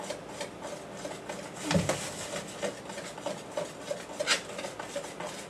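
Hand whisk stirring chocolate cake batter in a mixing bowl: an irregular run of soft scraping and light clicks against the bowl's sides, with a louder knock about one and a half seconds in and a sharper click a little past the middle, as he mixes in the last of the dry cake mix.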